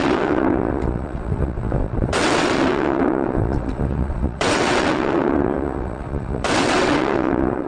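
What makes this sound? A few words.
gunshot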